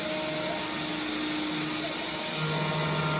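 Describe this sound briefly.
Self-built CNC router cutting a groove in a wood-fibre board: the DeWalt router spindle running steadily with cutting noise, joined by several steady tones that shift in pitch now and then as the machine moves.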